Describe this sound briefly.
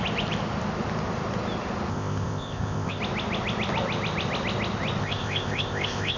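A songbird singing a rapid, even trill several times, each trill led by a few sharp downslurred notes.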